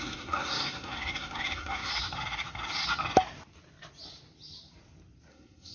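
Shih Tzu panting and sniffing in short puffs, softer after about three seconds in. A short pop with a quickly dropping pitch cuts in at that point.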